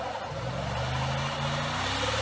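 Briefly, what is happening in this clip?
Pickup truck doing a burnout: the engine held at high revs, rising and falling, under a steady screech of the spinning rear tyre.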